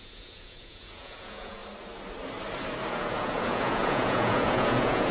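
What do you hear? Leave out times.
Falcon 9 rocket venting gas on the launch pad.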